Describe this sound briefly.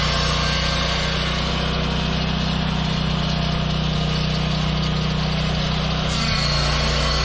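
Portable swing-blade sawmill's petrol engine running steadily at working speed as its circular blade saws along a walnut log.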